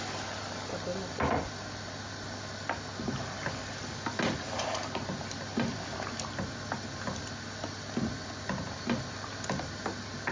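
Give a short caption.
Wooden spatula stirring potatoes and tomatoes in water in an aluminium pot, knocking and scraping against the pot at irregular intervals.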